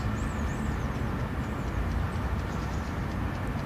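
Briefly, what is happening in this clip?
Outdoor ambience.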